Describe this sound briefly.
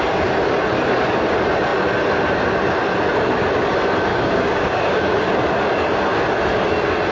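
A passenger train running at speed, heard from inside the carriage: a loud, steady noise of wheels on rails.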